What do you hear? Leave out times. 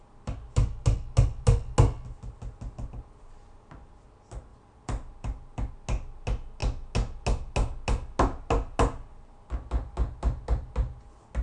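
Hammer driving nails through the thin back panel of a flat-pack chest into its frame.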